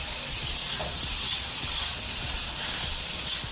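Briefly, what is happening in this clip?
Diced pork and garlic frying in hot oil in a pan: a steady sizzle, stirred with frequent short clicks and scrapes of the utensil against the pan.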